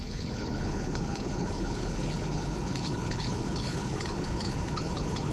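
Gas wok burner running with a steady rumble under a wok, while an egg sizzles in hot oil and a metal ladle scrapes and taps against the wok a few times.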